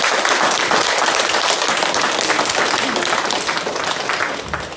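Audience and cast applauding: a dense patter of many hands clapping together, which thins out and fades near the end.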